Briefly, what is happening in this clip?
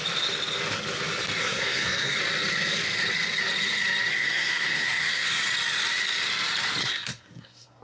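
Battery-powered toy train engine whirring and rattling along plastic track, its gears whining, pulling a truck. The sound grows louder as it comes closer.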